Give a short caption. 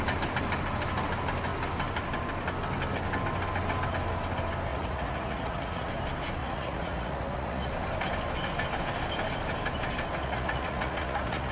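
Caterpillar D6R XL crawler dozer's six-cylinder diesel running steadily as the machine works, with clattering from its steel tracks. Heavy motorway traffic, trucks and buses, passes behind it.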